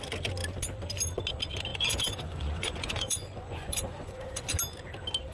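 Irregular light metallic clicks and clinks of a hand tool against rear drum-brake hardware (shoes, springs, wheel cylinder) as the brake assembly is taken apart by hand.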